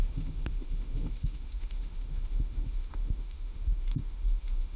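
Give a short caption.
Underwater ambience heard through an action camera's waterproof housing.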